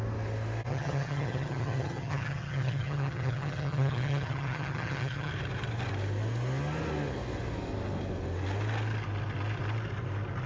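Old Ski-Doo snowmobile's two-stroke engine running steadily under way. Its pitch rises once about two-thirds of the way through, then drops back.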